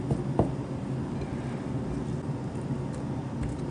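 A few faint clicks and soft wet handling in the first second as pieces of raw flounder are set into a glass dish, over a steady low hum.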